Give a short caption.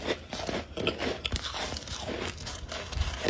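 Freezer frost being bitten and chewed: a dense run of irregular, crisp crunches.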